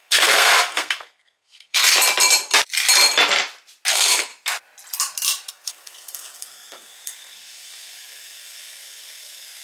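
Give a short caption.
Ice and glassware clinking as lemonade is made in a stemless glass. Sparkling water is poured over ice and lemon syrup with a steady fizzing hiss, and there are two long runs of rapid clinking and rattling in the glass.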